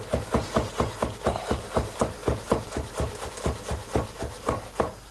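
Chef's knife chopping a garlic clove on a wooden cutting board: quick, even knocks of the blade on the wood, about five a second, stopping near the end.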